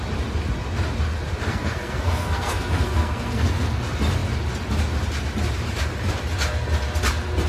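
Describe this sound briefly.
Freight train covered hopper cars rolling past close by: a steady low rumble of steel wheels on rail.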